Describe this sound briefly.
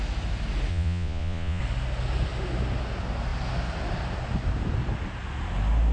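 Road traffic on a wet road: continuous tyre hiss over a low engine rumble.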